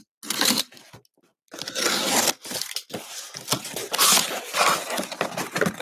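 Packing tape on a cardboard box being cut and torn, then the cardboard flaps scraping and rustling as the box is pulled open, in irregular strokes that come thicker from about one and a half seconds in.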